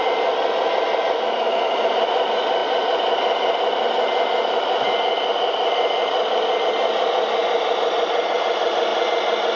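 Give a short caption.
Scale-model RC sound modules playing simulated diesel engine running with rattle.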